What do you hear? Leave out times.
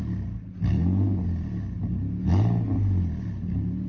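Nissan Frontier Pro-4X's 4.0 L V6, breathing through a 3-inch MBRP stainless cat-back exhaust, revved in short blips with the truck standing still: about six rises and falls in pitch, each dropping back toward idle.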